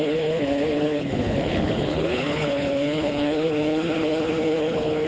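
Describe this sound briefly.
2002 Honda CR250's two-stroke single-cylinder engine, ridden hard around a motocross track: it revs up, climbing in pitch, and drops off again over and over as the rider works the throttle and gears.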